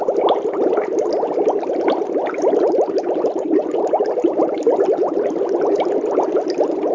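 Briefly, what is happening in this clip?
Aquarium air bubbles: a steady, dense bubbling made of many small pops.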